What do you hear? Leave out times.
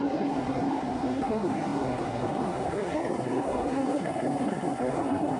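Steady cabin noise of an airliner in descent, heard from inside the cabin: engine and airflow noise with a constant low hum.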